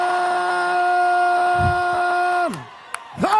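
A voice holds one long, steady note, then slides down in pitch and breaks off about two seconds in.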